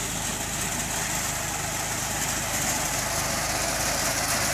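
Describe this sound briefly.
Kisan Kraft KK 1201P walk-behind paddy reaper's 5.7 HP four-stroke petrol engine running steadily as the machine cuts rice.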